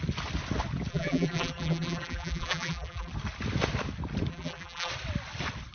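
Muddy water bailed by hand with a plastic bucket and a metal basin and thrown out in repeated splashes, about one every second, with wind rumbling on the microphone.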